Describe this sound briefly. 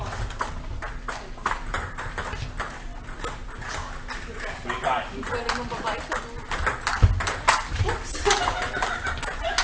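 Table tennis balls clicking off paddles and the table in rallies, a steady run of quick, irregular clicks, with more knocks from neighbouring tables mixed in.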